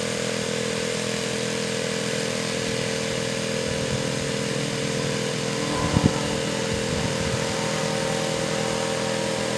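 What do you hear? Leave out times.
Small boat engine running steadily at a constant speed, driving a water pump.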